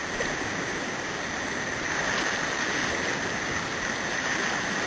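Steady rushing of whitewater rapids on a river running in very high flow.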